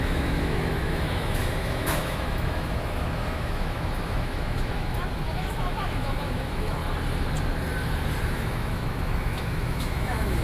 Zhongzheng Road, Zhongli City - Intersection
The corner of the road, Traffic Noise, Zoom H4n + Soundman OKM II